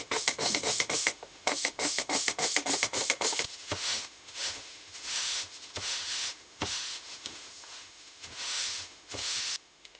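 A plastic trigger spray bottle pumped in a fast run of short squirts onto a pair of old shoe insoles for about four seconds, with a brief pause partway. A cloth is then rubbed over the insoles in softer, slower wiping strokes to clean them.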